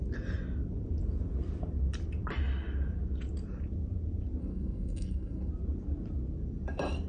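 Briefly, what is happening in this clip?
Close-miked drinking from a glass: scattered small mouth clicks and soft swallowing sounds over a steady low hum.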